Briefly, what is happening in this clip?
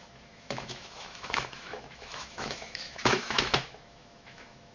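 Fat paint marker drawn across a black sketchbook page in quick tagging strokes, an intermittent scratchy rubbing.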